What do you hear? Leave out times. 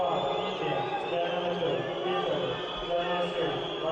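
Indistinct voices echoing in a large indoor arena hall, with no clear words.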